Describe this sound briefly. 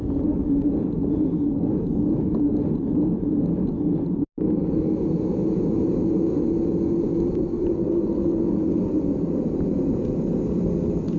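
Steady rumble of wind and rolling noise on a camera microphone while riding a mountain bike, with a faint hum underneath.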